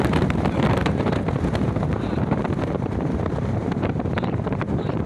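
Wind buffeting the microphone over the rumble of a moving vehicle, a loud rough rush with frequent crackles that eases slightly toward the end.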